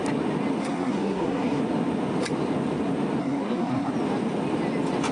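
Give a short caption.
Steady engine and airflow noise inside the cabin of an Airbus A320 in flight.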